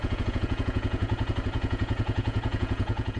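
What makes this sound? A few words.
motorcycle engine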